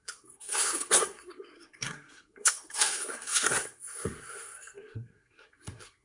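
A man biting and chewing watermelon flesh down to the rind, the bites and chews coming in irregular bursts with short gaps between them.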